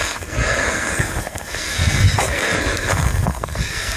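Slow footsteps on the dry, cracked mud of a drained pond bed, a few soft steps about a second apart, over a low, uneven wind rumble on the microphone.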